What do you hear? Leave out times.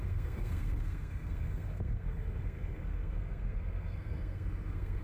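Steady low rumble of a car's engine and road noise, heard inside the moving car's cabin.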